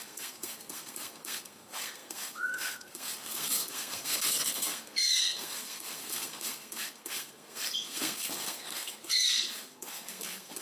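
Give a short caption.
A macaw flapping and rustling its wings while hanging upside down, a steady run of quick wing strokes and feather rustles.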